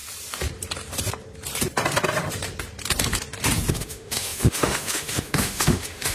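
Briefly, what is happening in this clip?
Soft plastic packs of wet wipes crinkling as they are pushed into a stack.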